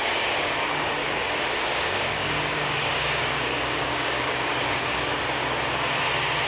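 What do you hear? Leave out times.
Steady hum and hiss of an Airbus A340-313 being towed by an aircraft tug.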